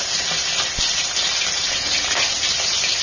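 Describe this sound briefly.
Rohu fish pieces coated in turmeric sizzling as they deep-fry in hot mustard oil in a kadhai, a steady hissing crackle.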